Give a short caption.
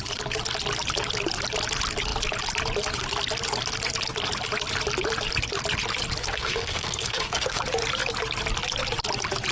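Running water trickling and splashing steadily, with a continuous patter of small gurgles and drips.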